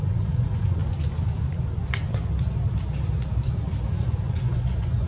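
Insects buzzing in a steady high-pitched tone, over a low rumble of wind on the microphone, with scattered faint clicks and one sharp click a little after one and a half seconds in.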